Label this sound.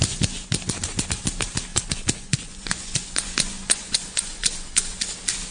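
clicking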